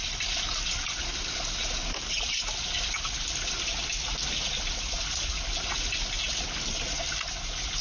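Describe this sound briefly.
Running water trickling steadily, with occasional short clicks over it.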